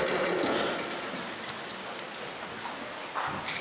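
A brief clatter of knocks and handling noise in the first second, then quieter room noise with one more single knock a little after three seconds in.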